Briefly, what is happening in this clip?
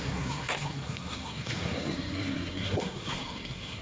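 Small 1/24-scale RC crawler driving, its motor running unevenly with a few sharp clicks.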